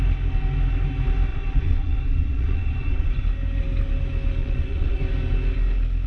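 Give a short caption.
A loader's engine running steadily while the machine drives with a full bucket of manure and raises it, a continuous low rumble.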